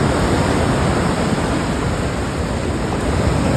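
Ocean surf washing in as a steady rush of breaking waves, with some wind buffeting the microphone.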